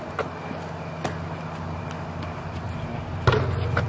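Basketball play on an outdoor court: a few sharp knocks of the ball, the loudest about three and a half seconds in, over a steady low hum.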